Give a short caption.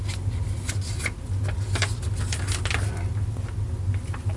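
Paper instruction booklet being handled and its pages turned, with light rustles and small clicks, over a steady low hum.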